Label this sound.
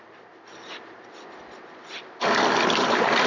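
running water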